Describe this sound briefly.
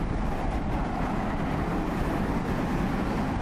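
Seibu 2000-series and 30000-series ten-car electric express trains passing through a station at speed without stopping, one after the other: a steady loud rush of wheels on rails and running gear.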